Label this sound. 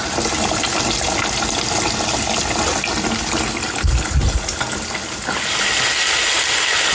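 frying fish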